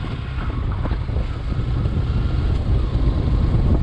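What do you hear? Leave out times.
Wind buffeting the microphone over the low rumble of a Yamaha 150 cc motorcycle riding onto a steel-decked suspension bridge.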